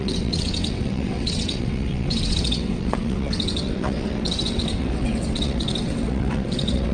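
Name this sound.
bird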